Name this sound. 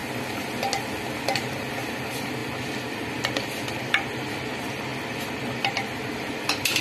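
spoon and pot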